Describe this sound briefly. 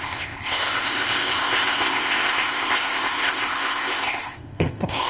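Small cordless electric mini chopper running as it chops chilies, shallots and garlic into spice paste.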